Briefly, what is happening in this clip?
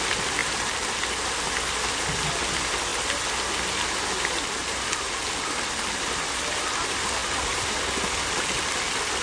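Steady outdoor noise with faint scattered ticks, like light rain falling on open water.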